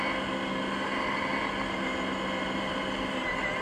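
Steady road and engine noise of a car being driven, an even rush with a faint constant hum underneath.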